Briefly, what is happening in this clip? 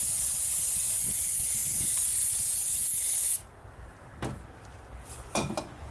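Aerosol brake cleaner spraying in a steady loud hiss into the metal bowl of an oil bath air filter, flushing out the old oily crud.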